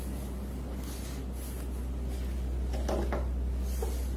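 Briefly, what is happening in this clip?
Handheld eraser wiping a whiteboard in a series of soft strokes.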